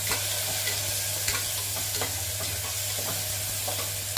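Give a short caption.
Onions and chopped tomatoes sizzling in hot oil in an aluminium pressure cooker, stirred with a spatula that clicks and scrapes against the pot now and then.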